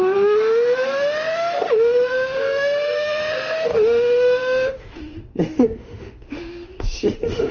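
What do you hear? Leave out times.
A snowboard running over packed snow, a steady scraping hiss with wind on the microphone.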